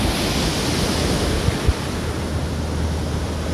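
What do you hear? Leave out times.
Heavy surf breaking and rushing.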